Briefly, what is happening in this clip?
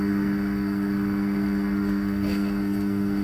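Soft hen murmuring.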